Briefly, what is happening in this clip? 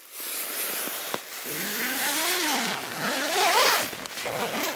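Zipper on a Vango Tempest 300 tent's flysheet door being drawn open in several strokes.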